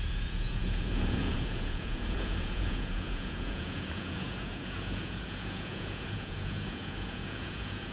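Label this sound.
boat engine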